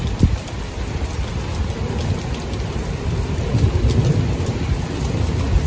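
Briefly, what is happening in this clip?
Thunderstorm: steady rain with rolling thunder.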